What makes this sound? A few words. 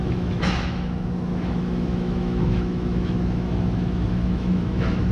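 hand tools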